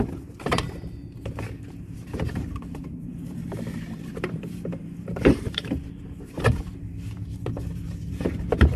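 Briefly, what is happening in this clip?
Serpentine belt being worked off the engine pulleys by hand, with scattered knocks and clicks of belt and hands against pulleys and metal, over a steady low hum.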